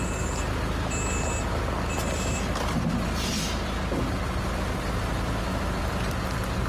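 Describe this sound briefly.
Heavy diesel truck engine running steadily under a few knocks and clunks.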